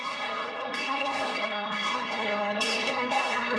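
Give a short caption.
Church bells ringing together, several bells swinging and striking in an overlapping, irregular rhythm, each stroke ringing on into the next.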